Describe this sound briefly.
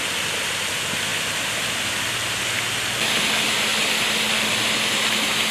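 Steady hiss of outdoor background noise with a faint low hum and no bird calls.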